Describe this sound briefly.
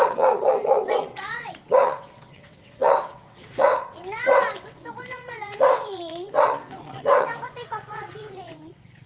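A dog barking over and over in short, repeated barks.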